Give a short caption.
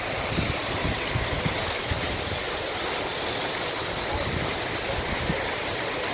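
Steady rushing wind noise on the microphone, with uneven low buffeting from the gusts.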